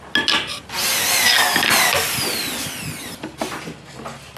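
Pine boards handled on a wooden workbench: two sharp wooden knocks about half a second in, then a scraping slide with a falling whine lasting a couple of seconds, with two more knocks near its middle.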